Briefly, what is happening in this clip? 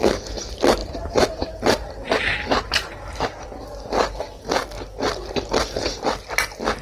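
Close-miked chewing and biting of mutton and spiced rice eaten by hand, a dense run of short wet mouth clicks.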